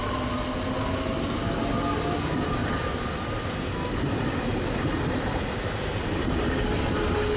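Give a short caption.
JR Hokkaido 733 series electric train running through the station.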